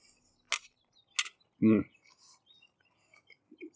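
Mouth sounds of a man eating a piece of grilled chicken thigh: two sharp clicks about two-thirds of a second apart, then a pleased 'hmm' as he chews.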